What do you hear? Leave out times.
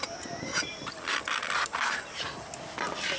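Pointed gourds (potol) being halved lengthwise against the upright blade of a boti.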